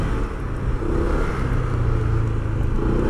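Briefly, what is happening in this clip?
Motorcycle engine running as the bike rides along at low speed.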